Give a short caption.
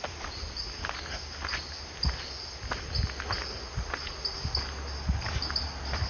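Footsteps at a steady walking pace on a gravel-and-dirt track.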